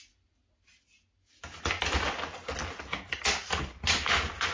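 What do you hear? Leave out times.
Dry dog kibble being scooped and poured into a ceramic dog bowl: several bouts of rattling clatter.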